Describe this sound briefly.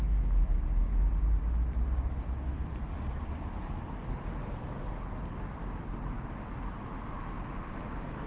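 City street traffic.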